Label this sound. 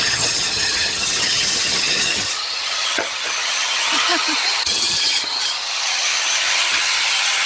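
angle grinder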